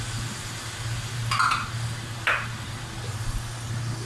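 Tomato paste sizzling softly in hot oil as a wooden spoon stirs it in an aluminium pot, with two sharp knocks of the spoon against the pot, about a second and a half and two and a half seconds in.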